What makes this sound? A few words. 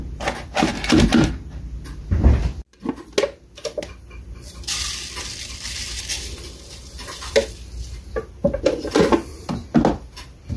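coffee maker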